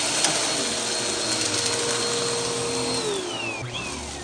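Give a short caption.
Upright bagless vacuum cleaner running over carpet, its motor whine steady, with scattered crunching crackles as the brushroll picks up debris.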